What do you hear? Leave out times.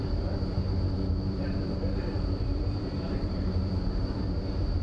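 Indoor vertical wind tunnel running at flying speed: a loud, steady rush of air over a deep fan rumble, with a low hum and a constant high-pitched whine.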